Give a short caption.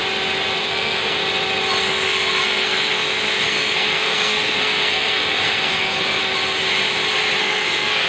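Sawmill saw running steadily with a constant hum while rough timber boards are fed through and ripped, with a few short knocks of wood against the machine.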